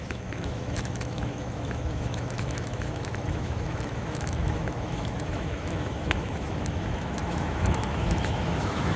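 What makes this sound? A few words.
bicycle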